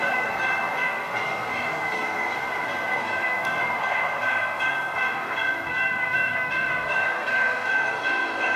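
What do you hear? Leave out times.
Railroad crossing warning bell ringing in a rapid, even rhythm while a light rail train runs through the crossing.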